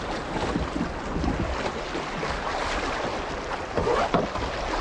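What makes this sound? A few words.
river water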